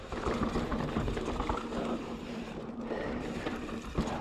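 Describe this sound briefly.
YT Jeffsy full-suspension mountain bike riding down a dry, hard-packed dirt trail: knobby tyres rolling and scrabbling over dirt and bumps, with the bike rattling and knocking throughout.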